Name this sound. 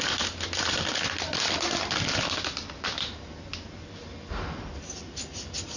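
plastic bag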